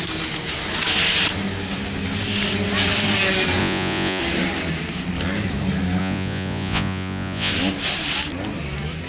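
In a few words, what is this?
kart engine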